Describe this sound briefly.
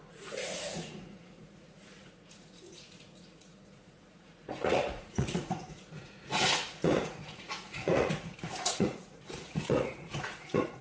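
Hands working wet bread dough in a stainless steel mixing bowl.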